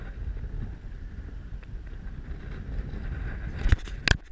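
Wind buffeting the microphone in a steady low rumble, with two sharp knocks about four seconds in.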